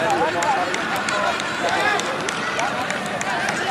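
Scattered shouts and calls from several voices at once, over a steady outdoor background noise.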